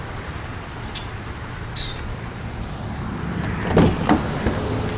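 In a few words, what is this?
car door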